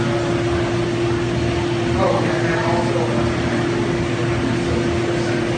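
Steady mechanical hum with a constant low tone, typical of the pumps and air handling in an aquarium hall, with faint voices in the background about two to three seconds in.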